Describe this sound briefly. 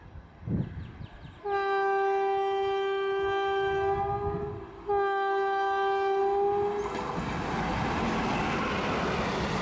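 WAP1 electric locomotive sounding its horn in two long blasts.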